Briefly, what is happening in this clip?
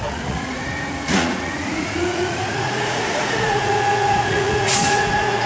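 Natural-gas garbage truck's engine revving up and falling back again and again, its pitch rising and dropping in long sweeps, with a few short, sharp sounds in between.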